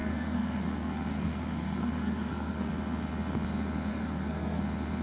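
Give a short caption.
Steady low hum running throughout.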